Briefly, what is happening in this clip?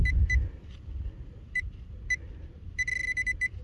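Hand-held orange pinpointer beeping at one fixed high pitch as it is probed through loose soil. The beeps come in irregular short bursts.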